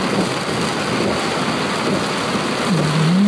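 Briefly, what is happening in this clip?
Steady hiss of road and wind noise inside the cabin of a moving Toyota Innova.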